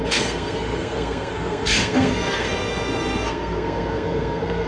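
Stainless-steel toilet in a Long Island Rail Road M7 railcar flushing: a short hiss, then about two seconds in a longer rushing hiss with a thud, over the steady rumble of the train.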